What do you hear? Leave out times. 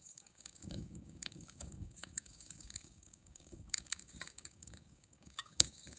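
Small kindling fire crackling, with irregular sharp pops as the split sticks catch, and birds chirping faintly now and then.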